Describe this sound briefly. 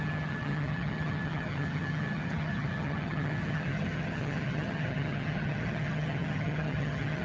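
Steady low mechanical rumble with a faint, thin high-pitched whine above it.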